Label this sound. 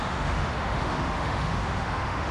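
RC car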